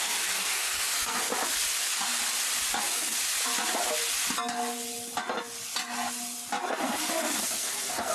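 Chopped shallots, tomatoes, green chillies, ginger and garlic sizzling in hot oil in a large brass pot as a long brass ladle stirs and scrapes them, with several sharp knocks of the ladle against the pot.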